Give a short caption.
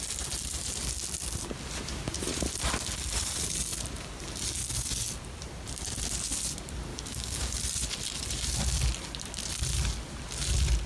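Hands rubbing and pressing over paint-smeared plastic bubble wrap: a faint plastic rustling and crinkling that comes in uneven bursts.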